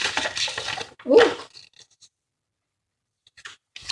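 Packaging being handled and rustling, with a short voiced 'hm'-like sound about one and a half seconds in, then silence broken by a few faint clicks near the end.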